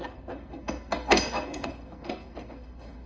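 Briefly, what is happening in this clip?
Schroth racing harness webbing being pulled through the slot of a carbon lightweight bucket seat.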